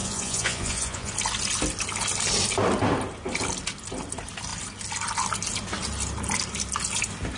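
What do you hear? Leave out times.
Tap water running into a plastic colander of minced pork in a stainless-steel sink, splashing as a hand works the meat under the stream.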